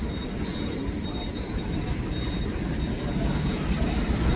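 Road traffic: a bus and a passenger van driving past close by, a steady low engine rumble that grows louder near the end.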